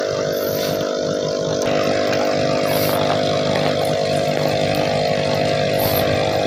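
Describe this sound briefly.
Aquarium air pump humming steadily while its air stone sends a stream of bubbles up through the water.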